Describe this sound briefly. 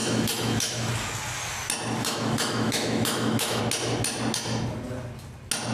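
Hand-tool work on concrete at a building site. It opens with a steady machine sound carrying a few held tones.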